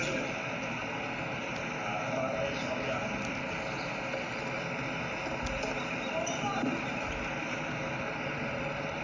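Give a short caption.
Tennis ball bouncing on a hard court and being struck with rackets, heard as scattered sharp knocks over a steady background of distant voices and outdoor hum.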